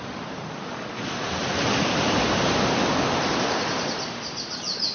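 Ocean waves washing onto a beach, one wave building about a second in and fading away. Near the end comes a quick run of high chirps.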